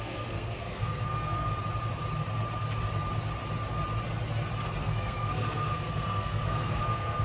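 Steady running of a Fendt Vario tractor pulling a Krone round baler, heard inside the cab: a low engine and driveline hum with a constant high whine over it.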